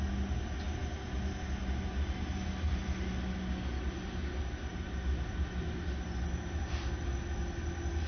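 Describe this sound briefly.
Electric freight locomotive running, heard from inside the cab: a steady low rumble of the moving train.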